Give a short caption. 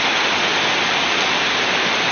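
Heavy rain pouring down in a windstorm, a steady, loud hiss.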